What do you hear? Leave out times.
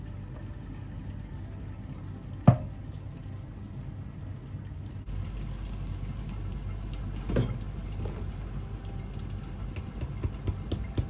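Kitchen cooking sounds: a steady hiss with occasional sharp knocks of utensils on pots and pans.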